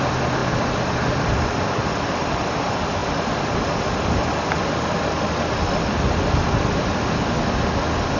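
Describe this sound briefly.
Homemade potassium nitrate and sugar smoke bomb burning with a steady rushing hiss.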